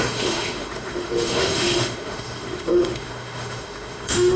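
Sauce simmering and bubbling in a metal pan, with an uneven watery hiss. Near the end a metal spoon knocks twice against the pan.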